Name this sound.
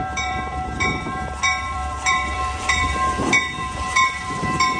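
crossing bell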